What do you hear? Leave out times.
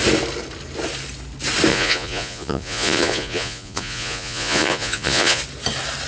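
Hands squishing and kneading a crumbly, grainy slime ('tofu dregs' type) in a glass bowl, giving dense, irregular sticky crackles and pops.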